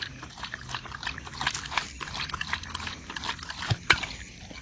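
A dog lapping water from a collapsible bowl in quick wet strokes, with a couple of sharper clicks about four seconds in.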